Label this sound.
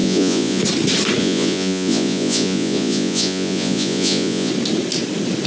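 cat paws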